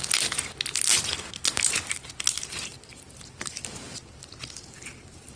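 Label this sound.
slime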